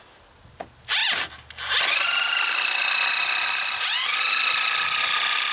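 Corded electric drill starting with a short burst, then running at full speed with a steady whine that dips and climbs back about three and a half seconds in as it works into a piece of scrap lumber.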